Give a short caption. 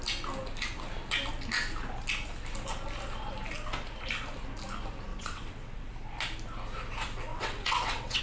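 Close-up eating sounds of fried tilapia and fried rice being chewed.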